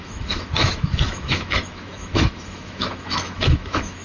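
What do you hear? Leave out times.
Plastic bottles and tubes of craft supplies being picked up, moved and set down on a cluttered table: an irregular series of short clicks and knocks.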